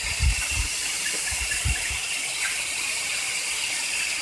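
Steady high-pitched hiss of forest outdoor ambience by still water, with a couple of soft low thumps in the first two seconds.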